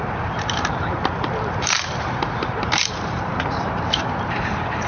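Drill rifles handled in unison at inspection arms: two sharp clacks about a second apart as hands slap the rifles and the actions are worked, with a few smaller clicks over steady background noise.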